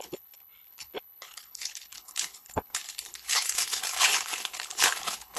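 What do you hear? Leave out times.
A trading-card pack's foil wrapper being torn open and crumpled by hand.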